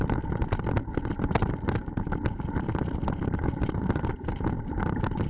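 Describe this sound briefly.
Bicycle rolling fast over a rocky dirt road, picked up by a bike- or helmet-mounted camera: a loud rumble full of rapid rattling clicks from the bumps, with wind on the microphone.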